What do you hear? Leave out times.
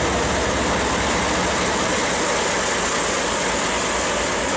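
JNR Class DE10 diesel-hydraulic locomotive's V12 diesel engine idling, heard close beside its engine hood and grille, a loud steady running with a low pulse underneath.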